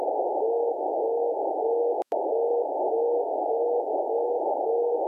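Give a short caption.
10 GHz amateur radio beacon DM0TUD heard through an RTL-SDR in CW mode.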